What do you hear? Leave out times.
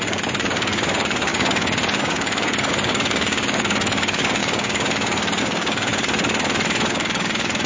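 Inboard engine of a wooden pompong racing boat running at high speed in a speed trial, a loud steady drone.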